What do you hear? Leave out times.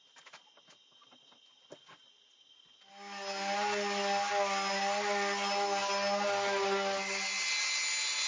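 Power tools working wood.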